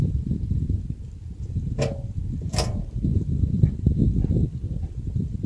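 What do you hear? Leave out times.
Wind buffeting the phone's microphone: an irregular low rumble that rises and falls throughout.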